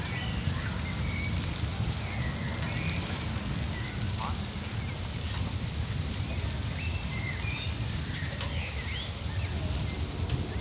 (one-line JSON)
{"title": "Park Sanssouci, Potsdam - fence with plastic flaps", "date": "2014-06-01 17:58:00", "description": "A fence with hundreds of plastic scraps attached to it. the flaps making a gentle crunching, sizzling sound in the wind.", "latitude": "52.40", "longitude": "13.03", "altitude": "31", "timezone": "Europe/Berlin"}